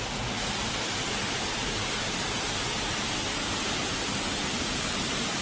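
Waterfall pouring down a rock face close by: a loud, steady rush of falling water. The falls are running with force after rain.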